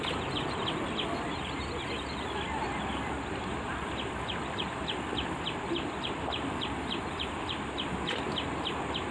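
A bird repeats a short high chirp about three times a second, pausing for a couple of seconds about two seconds in. Underneath runs the steady rush of river water pouring through the open sluice gates of a weir.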